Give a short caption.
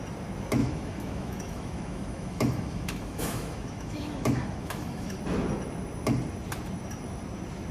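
CNC camless spring forming machine running in production, forming 1.4 mm wire into clip springs.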